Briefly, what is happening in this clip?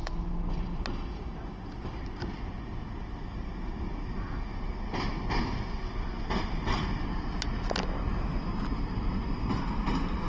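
Diesel locomotive of ČD class 754 running with a steady low engine rumble, with scattered sharp clicks over it.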